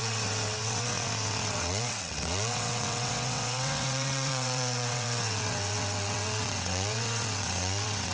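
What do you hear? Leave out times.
Two-stroke chainsaw cutting through a stump.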